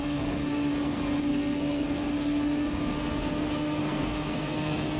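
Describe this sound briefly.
Sport motorcycle engine running at a steady highway cruise, a continuous drone that drifts slightly in pitch as the speed changes, under steady wind and road rush.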